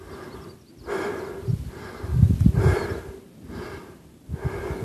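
A tired hiker breathing hard after a long uphill climb, one breath about every two seconds.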